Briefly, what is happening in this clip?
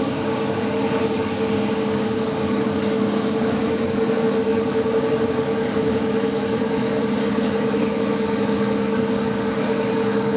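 Jet airliner turbines running steadily: a constant rushing noise with a steady mid-pitched hum through it, unchanging throughout.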